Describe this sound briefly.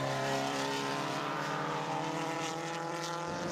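Vintage race car engines revving hard through a corner, the pitch climbing and dropping with gear changes and throttle. Three passes are cut together, with a brief break between each. The last pass ends with the engine note falling as the car slows.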